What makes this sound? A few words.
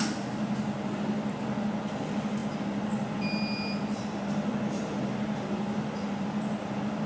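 laser welder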